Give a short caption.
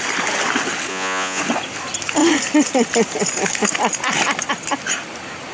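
Water splashing as a Labrador and a Staffordshire bull terrier wade out of a shallow river.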